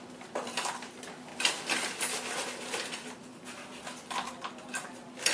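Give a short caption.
Scattered light clicks, knocks and rustling from plastic containers, scoops and bags of shake ingredients being handled on a counter, with voices talking in the background. A faint steady hum runs underneath.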